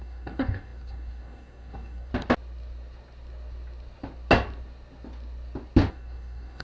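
Wooden rolling pin knocking against the worktop as bread dough is rolled out: about five sharp knocks, two of them close together, over a steady low hum.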